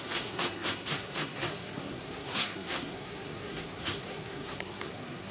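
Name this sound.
lettuce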